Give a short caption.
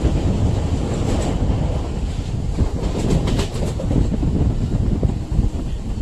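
MEMU electric commuter train running at speed, heard from inside a coach at the window. The steel wheels make a steady rumble on the track, with irregular sharp clacks over the rails.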